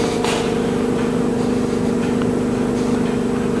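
Steady electrical hum of room tone in an indoor shop, a low even drone with a few pitches held constant throughout, and a faint click about half a second in.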